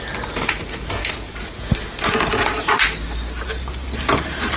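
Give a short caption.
Irregular small clicks and taps of parts being handled while the new potentiometer is fitted into a PowaKaddy FW3 electric golf trolley handle.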